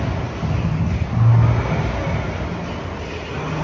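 Air rowing machine's fan flywheel whirring, swelling and easing with each stroke of the handle.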